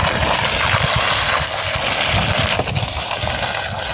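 Water running from a garden hose and splashing onto soil and plant leaves: a steady hiss.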